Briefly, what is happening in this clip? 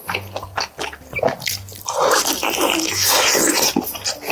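Close-miked eating of oven-roasted chicken wings.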